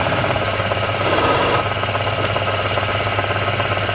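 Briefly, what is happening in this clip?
Wood lathe running while a hand-held steel turning chisel cuts and scrapes the spinning wood, a steady rasping over the lathe's hum.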